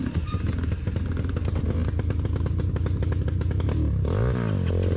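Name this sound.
motorcycle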